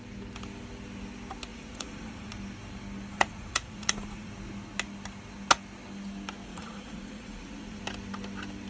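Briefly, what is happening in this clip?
Small screwdriver clicking and scraping in the screws of a plastic VHS cassette shell, with the cassette being handled while the screws are taken out: scattered sharp clicks and taps at irregular intervals, a few much louder ones, over a steady low hum.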